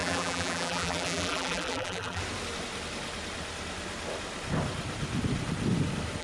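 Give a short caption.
Subaru Impreza G4 2.0i-S's 2.0-litre flat-four boxer engine, heard at the open engine bay. It idles steadily.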